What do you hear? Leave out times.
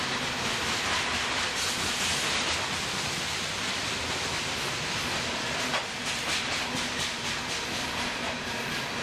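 Coal hopper cars of a CSX freight train rolling past close by: a steady rumble of steel wheels on rail.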